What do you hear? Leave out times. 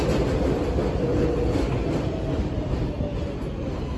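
New York City subway train moving along an elevated station platform, its wheels rumbling on the rails.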